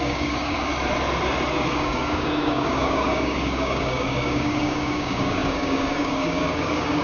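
Liebherr R934 RC model excavator's hydraulic pump and electric drive whining steadily as it moves a loaded bucket, the pitch shifting slightly as the arm works.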